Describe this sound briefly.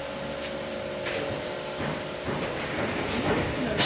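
Pneumatic quilt vacuum-packing and rolling machinery running: a steady hum with a few held tones.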